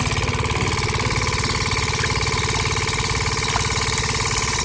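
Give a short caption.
Small motor running steadily, a constant even hum with a few faint clicks.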